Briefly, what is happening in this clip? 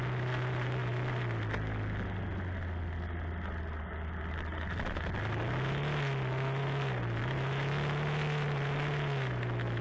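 Quad bike (ATV) engine running while riding, its pitch rising and falling with the throttle.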